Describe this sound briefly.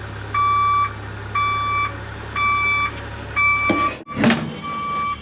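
Semi truck reversing.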